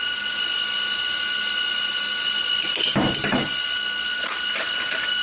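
Homemade induction case annealer running, with several steady high tones from the machine. About two and a half seconds in comes a sharp metallic clatter as an annealed 50 cal brass case is released and drops out, followed by a couple of lighter clicks.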